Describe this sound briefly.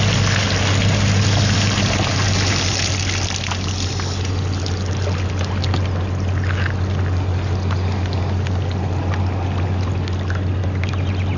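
Small lake waves lapping and trickling on a gravel shoreline, over a steady low hum.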